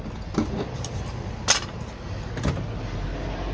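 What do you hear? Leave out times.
Scattered clicks and knocks of hands and tools working a stainless steel door kick plate.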